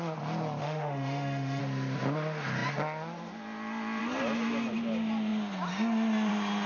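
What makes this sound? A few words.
rally car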